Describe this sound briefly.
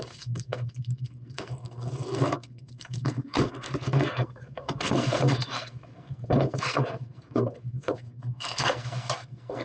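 Cardboard shipping box being opened by hand: irregular rustling, scraping and tearing of cardboard and packing, over a faint low steady hum.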